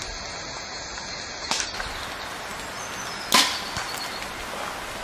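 An archery bow shooting an arrow: one sharp, loud snap of the string's release about three and a half seconds in, dying away quickly.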